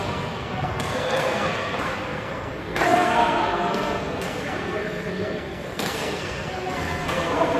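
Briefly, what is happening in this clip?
Badminton rackets striking shuttlecocks on several courts.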